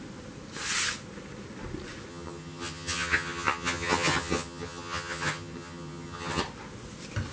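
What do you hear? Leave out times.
Paper rustling and crinkling as sheets and a folded paper brochure are handled and opened out on a tabletop, in scattered short bouts with a few light taps.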